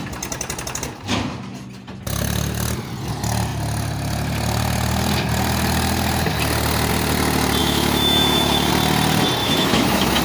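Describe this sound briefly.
Mahindra tractor diesel engine running.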